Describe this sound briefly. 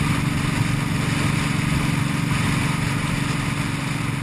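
Cruiser motorcycle engine running steadily at cruising speed, heard from on the bike, with wind and road noise over it.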